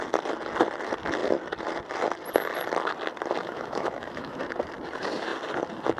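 Studded tires rolling over pocked ice and crusty snow: a steady crunching hiss broken by many irregular clicks and knocks.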